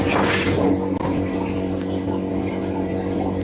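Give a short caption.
A steady low hum.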